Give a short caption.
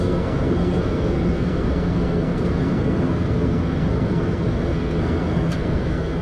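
ATR turboprop engines and propellers heard from inside the cockpit, running steadily as a drone with a low propeller hum while the aircraft rolls along the runway after landing.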